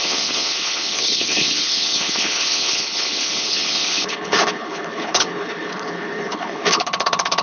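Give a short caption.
Angle grinder with a cut-off disc cutting thin sheet steel, its whine dipping in pitch again and again as the disc bites and recovering between cuts.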